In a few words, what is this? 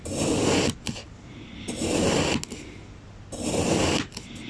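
kinetic sand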